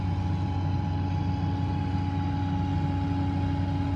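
Diesel engine of a JCB tracked excavator running steadily, with a constant hum and a steady whine above it.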